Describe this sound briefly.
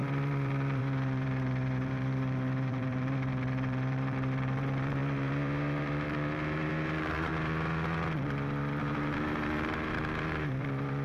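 Ducati 1098S's L-twin engine at racing speed on track.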